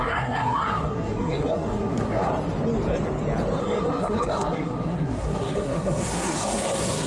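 DJI Mini 4 Pro drone's propellers spinning up for take-off about three quarters of the way in: a strong, high whirring hiss that starts quickly and keeps going. Before it, voices chatter in the background.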